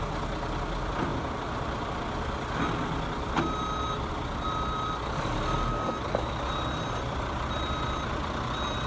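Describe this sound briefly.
1999 Sterling flatbed truck's diesel engine idling.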